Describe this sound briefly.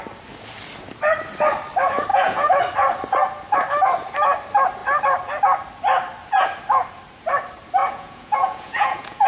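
Several beagles baying on a rabbit trail.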